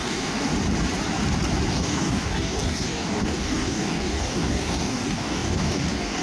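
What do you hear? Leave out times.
Surf breaking on the shore, a steady rush of waves, with wind buffeting the microphone and faint voices of people on the beach.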